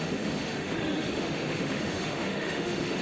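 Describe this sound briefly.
Long freight train of open-top hopper cars rolling past: a steady rumble and clatter of wheels on the rails, with a thin high wheel squeal coming and going above it.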